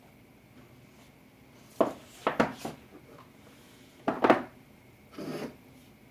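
Handling noises: short knocks and clatters of hard objects being picked up and set down, in two clusters about one and a half seconds in and about four seconds in, then a softer rubbing sound.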